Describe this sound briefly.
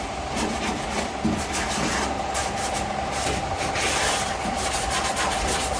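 Hand sanding bare sheet metal inside a Suzuki Swift's rear body shell: a continuous scratchy rubbing of abrasive on steel in fast, repeated strokes, with a steady faint hum underneath.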